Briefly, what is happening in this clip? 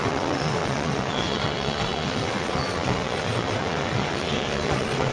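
JR West 221 series electric train pulling out and gathering speed: steady rolling and running noise from the cars, with a low hum that rises slowly in pitch as it speeds up. A few short high squeals, likely from the wheels, come now and then.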